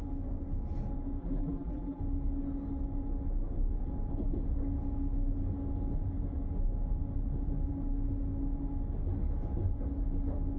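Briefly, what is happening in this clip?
Long-distance passenger train running along the track, heard from inside the carriage.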